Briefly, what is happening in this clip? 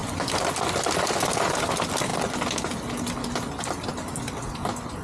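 Chickens pecking at feed.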